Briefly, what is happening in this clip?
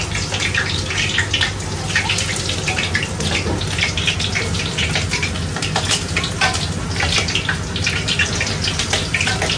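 Skewered pork belly deep-frying in a wok of hot oil, sizzling steadily with fine crackles and a few sharper pops.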